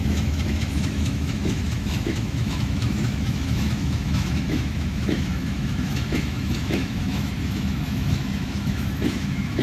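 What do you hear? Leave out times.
Bangladesh Railway diesel locomotive hauling a passenger train past at close range.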